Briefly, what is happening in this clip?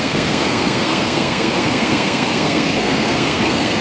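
Steady rushing of a rocky mountain stream tumbling over boulders in small white-water cascades.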